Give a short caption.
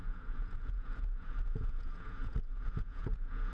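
Mountain bike descending a bumpy dirt trail, heard from a helmet camera: heavy wind rumble, frequent rattling knocks from the bike over bumps, and a steady whirring buzz.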